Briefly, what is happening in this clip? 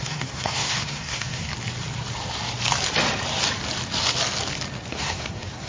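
Irregular rustling and crackling of ground plants and dead leaves as a harnessed opossum and the person walking her move through the undergrowth.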